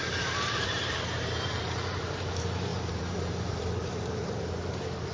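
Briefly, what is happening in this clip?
RC scale crawler trucks' electric motors and gear drives whining as they crawl up a dirt rut.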